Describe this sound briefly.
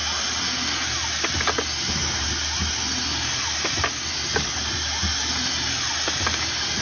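Automated ammunition case-processing machine running with a steady hum and hiss. Irregular metallic clicks of brass cases drop from its chute into a plastic bucket.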